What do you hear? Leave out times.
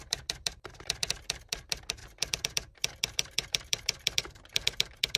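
Manual typewriter typing: a fast, steady run of key strikes, broken by a few short pauses.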